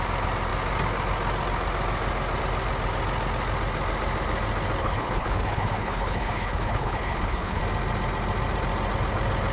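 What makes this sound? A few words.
tractor engine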